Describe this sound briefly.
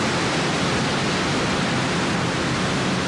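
Steady rushing wind with no gusts or other sounds.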